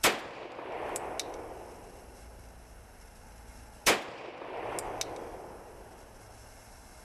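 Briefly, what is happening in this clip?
Nagant M1895 revolver firing 7.62×38mmR Nagant rounds.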